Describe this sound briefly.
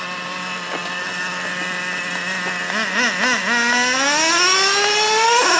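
Traxxas Revo nitro RC truck's small glow engine idling steadily.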